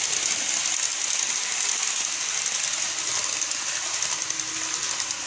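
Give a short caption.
Model trains, a 485 series and a 681 series, running on model railway track.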